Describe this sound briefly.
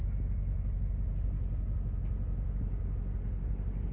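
1964 Lincoln Continental's 430 cubic-inch V8 running, a steady low rumble heard from inside the car.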